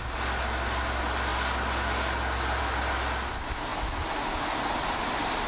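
Steady rushing tyre and wind noise of a car at road speed, with a low hum underneath that drops away about halfway through.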